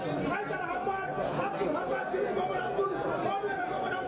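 Men talking, several voices overlapping at once, with no pause.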